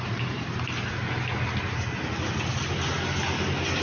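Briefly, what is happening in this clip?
A steady low mechanical hum, like a running engine, under continuous outdoor noise.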